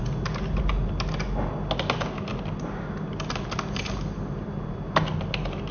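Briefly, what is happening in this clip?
Typing on a computer keyboard: irregular runs of key clicks with short pauses between them, over a faint steady low hum.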